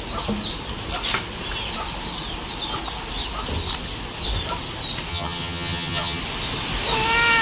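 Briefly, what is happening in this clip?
Chickens clucking.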